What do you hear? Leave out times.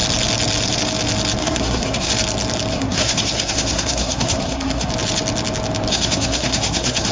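Laser engraver running while it burns a stipple texture into an airsoft part: a steady machine hum under a fast, crackling hiss.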